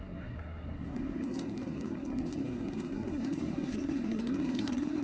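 A vehicle engine idling steadily, coming in about a second in and holding an even, unchanging pitch.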